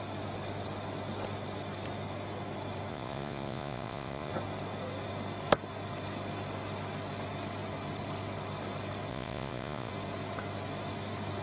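A steady low hum with a hiss over it, and one sharp click about five and a half seconds in.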